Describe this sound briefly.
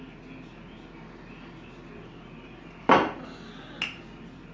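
Wooden rolling pin and plastic play-dough tools knocking on a wooden tabletop: a few sharp, separate knocks.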